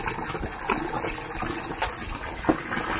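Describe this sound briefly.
Spring water pouring steadily from a pipe and splashing onto rocks.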